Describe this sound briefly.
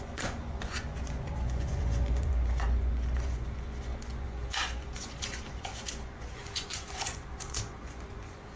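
Trading-card box and its packaging being handled on a desk.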